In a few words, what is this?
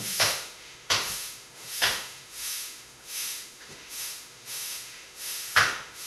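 knife cutting meat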